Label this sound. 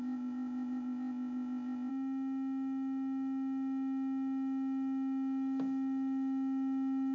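electric organ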